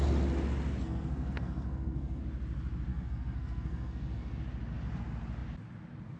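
Low, steady engine rumble of a passing vehicle, slowly fading and then dropping away about five and a half seconds in; a single click sounds about a second in.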